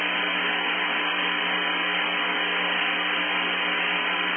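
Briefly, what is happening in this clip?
Steady static hiss with a constant electrical hum, cut off above the upper mid-range as on a narrow audio channel.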